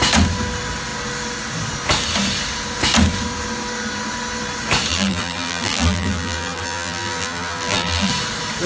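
Insole foil hot-stamping press clacking sharply as its stamping head strikes, seven strokes at uneven intervals of one to two seconds, over a steady machine hum.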